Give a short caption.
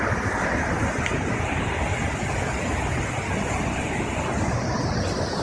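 Steady rush of river water pouring out of a dam outlet and tumbling white over the riverbed below.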